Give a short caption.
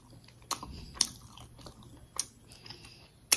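Close-up chewing and biting of a person eating chicken curry and rice by hand. Scattered sharp smacks and crunches.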